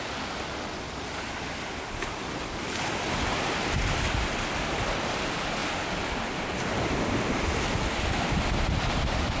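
Surf breaking on a beach, with wind buffeting the microphone in gusts that grow stronger in the second half.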